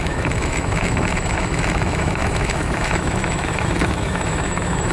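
Dynam Waco electric RC biplane taxiing on rough pavement: a steady rattly rolling noise with many small clicks, and a faint motor whine that drops in pitch near the end as the motor slows.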